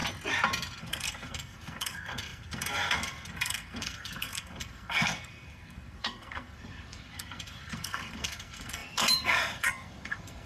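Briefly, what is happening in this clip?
Hand socket ratchet clicking in repeated bursts of quick strokes as it turns a bolt on a steel swing-arm hitch frame, with metal-on-metal clinks between runs. The bolt's lock nut holds against it, so the tightening goes in short back-and-forth strokes.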